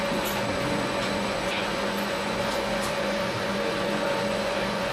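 Steady machine hum in a machine shop, with a single sharp knock about two seconds in as the steel vise is handled on the milling machine table.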